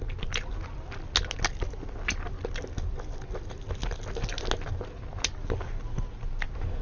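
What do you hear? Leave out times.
Close-miked eating: biting and chewing meat off a chicken wing held in the hands, with many short sharp clicks and crunches throughout.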